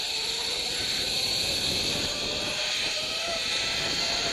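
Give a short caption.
Zip-line trolley pulleys running along a steel cable.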